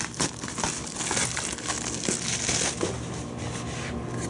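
Plastic shrink wrap being peeled and torn off a Blu-ray case, crinkling with many small crackles that die down after about three seconds into quieter handling of the case.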